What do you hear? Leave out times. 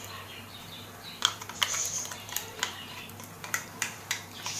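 A metal spoon scraping and tapping against the inside of a stainless-steel mixer-grinder jar while scooping out thick ground chutney: a scatter of small, sharp clicks at irregular intervals over a low steady hum.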